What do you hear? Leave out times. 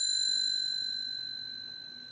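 Mechanikai Művek CB24 rotary-dial telephone's bell ringing.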